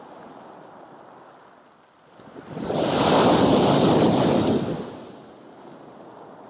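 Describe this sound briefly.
Sea surf on a shingle beach, with a wave crashing against a concrete pier footing.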